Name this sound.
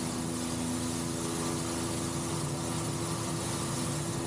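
motorboat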